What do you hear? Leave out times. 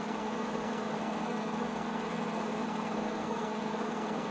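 Film projector running with a steady, unchanging mechanical whir and hum.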